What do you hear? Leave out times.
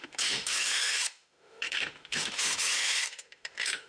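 Cordless impact driver unscrewing the bolts that hold a clutch pressure plate to a flywheel, in several bursts, the motor's whine rising as it spins up in each.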